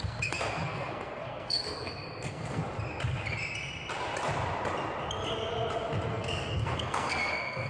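Badminton doubles rally echoing in a large sports hall: sharp racket strikes on the shuttlecock, short high squeaks of court shoes on the floor, and the thuds of players' footsteps.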